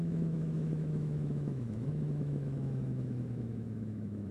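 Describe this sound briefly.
Suzuki Bandit's inline-four engine pulling steadily at highway speed, with wind rush, and a few brief dips in pitch.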